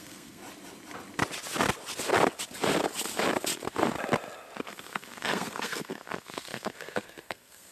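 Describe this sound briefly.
Clinks and knocks of cookware being handled: a steel pan and a cup set down on a wooden board.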